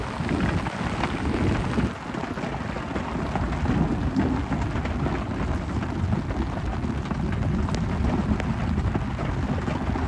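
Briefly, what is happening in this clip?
Heavy rain falling steadily.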